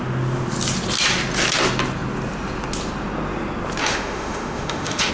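A few short, light clicks and rustles over a steady low hum. The two loudest come about a second and a half and one and a half seconds in, with fainter ones later.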